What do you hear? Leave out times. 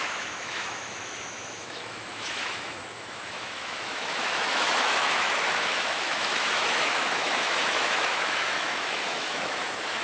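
Wind and harbour-water noise.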